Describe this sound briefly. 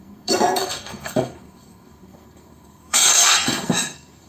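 Clanks and knocks of metal electric-motor parts being handled.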